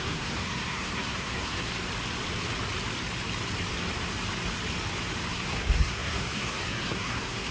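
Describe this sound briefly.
Small garden-pond waterfall splashing steadily, with a low steady hum underneath. A few brief low thumps.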